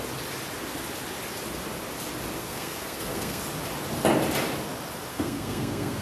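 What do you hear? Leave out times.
A steady background hiss, broken by a few scattered rustles and thumps.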